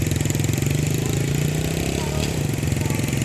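Motorcycle engine idling steadily close by.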